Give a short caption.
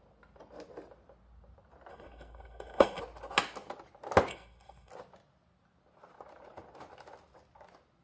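Unboxing a vinyl collectible figure: a cardboard box being cut open and handled, with scattered clicks and scrapes of cardboard.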